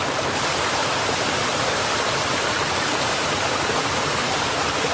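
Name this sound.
water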